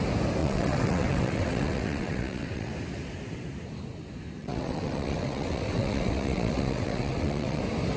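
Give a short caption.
Ocean surf breaking and washing up a sandy beach, with wind rumbling on the microphone.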